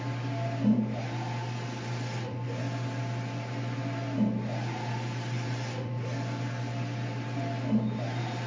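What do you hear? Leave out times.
Wide-format inkjet printer with an XP600 printhead printing uni-directionally: the carriage motor whines up and down as the head sweeps across.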